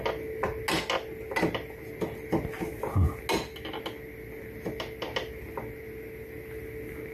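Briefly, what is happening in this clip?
Irregular sharp clicks and light plastic knocks from handling and testing the ice and water dispenser of a GE Profile refrigerator, over a faint steady hum.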